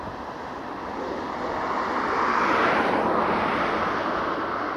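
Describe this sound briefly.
Jet engines of US Air Force F-15E Strike Eagle fighters flying by low. The noise builds steadily.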